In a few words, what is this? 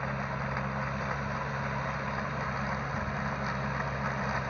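tractor engine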